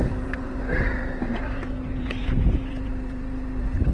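Karakat all-terrain vehicle's engine running steadily as it drives over rough ground, a constant hum with a few short knocks and rattles from the body.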